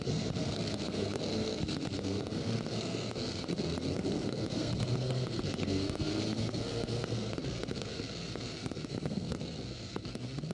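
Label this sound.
fireworks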